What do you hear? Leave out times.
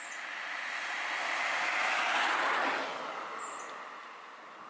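Small Toyota hatchback driving past on an asphalt road.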